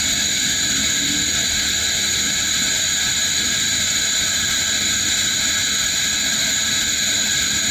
Sound effects > Other
AIRHiss-Samsung Galaxy Smartphone Aroma360, Mysterious Mists Nicholas Judy TDC
An aroma360 air hissing. Mysterious mists.
air, aroma360, hissing, mists, mysterious, Phone-recording